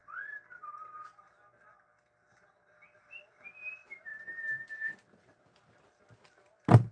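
A person whistling a short tune in single sliding and held notes, in two phrases with a pause between them. A single thump near the end.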